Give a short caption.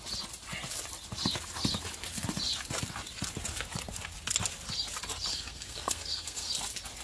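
Horses walking on sand arena footing, their hooves making an uneven clip-clop of soft steps.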